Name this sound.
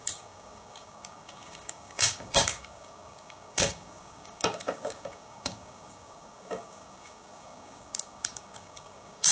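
plastic construction toy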